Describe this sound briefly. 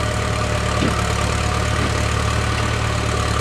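Caterpillar D4C crawler dozer's diesel engine running steadily.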